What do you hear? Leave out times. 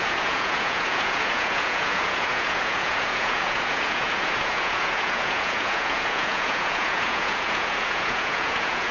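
A large audience applauding.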